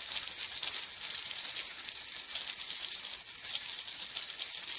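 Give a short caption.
Jet fountain firework burning.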